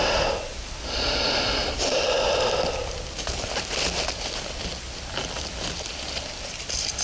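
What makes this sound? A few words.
breathing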